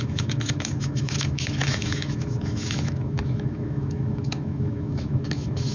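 Clear plastic card sleeve crinkling and rustling as a trading card is slid into it, with many small clicks and scrapes of plastic and card stock.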